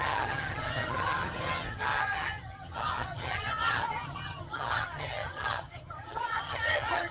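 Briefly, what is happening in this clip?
Several adults shouting over one another in a heated argument, with crowd babble around them. No single voice is clear.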